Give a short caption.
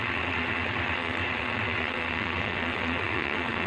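Pot of sopas (milky chicken noodle soup) boiling: a steady hiss with a low hum underneath.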